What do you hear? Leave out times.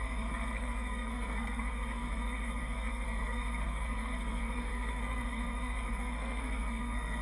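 Small-displacement sport motorcycle engines idling steadily, heard close through a bike-mounted camera, with a constant low rumble and no revving.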